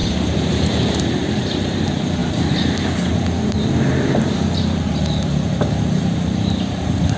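A few sharp metal clinks as a heavy cast-iron truck differential housing is lowered and fitted onto its gear carrier, over a steady low mechanical hum.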